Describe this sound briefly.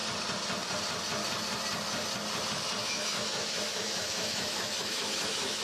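Electric peanut chopping machine running steadily, its motor and belt-driven cutter grinding peanuts fed from the hopper into topping granules.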